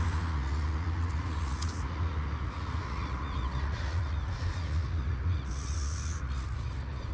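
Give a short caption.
A heavy road vehicle passes close by on the avenue.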